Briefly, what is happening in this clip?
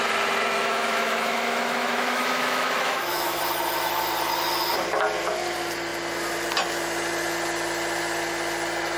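John Deere 333G compact track loader's diesel engine running steadily while it works a hydraulic tree spade into the ground.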